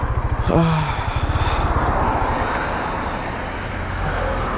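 A motorcycle engine idling with a steady low pulsing rumble, under road traffic noise.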